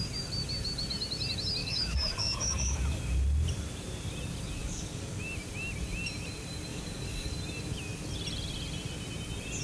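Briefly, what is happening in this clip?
A wild turkey gobbler gobbling, with small songbirds trilling and whistling throughout.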